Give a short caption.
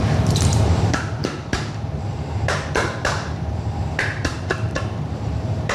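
A metal spoon knocks a few times against an aluminium pot.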